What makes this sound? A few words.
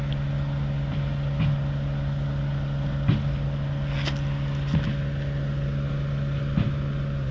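motor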